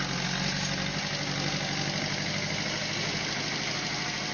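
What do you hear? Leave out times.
Diesel engine of heavy earthmoving equipment running steadily.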